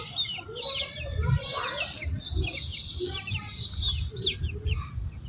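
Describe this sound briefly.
Backyard chickens clucking and calling, with many short high chirps repeating throughout and an intermittent low rumble.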